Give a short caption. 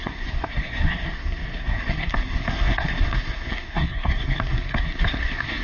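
Skis sliding and scraping over hard, tracked piste snow during a downhill run, with crackling chatter and wind rumbling on the microphone.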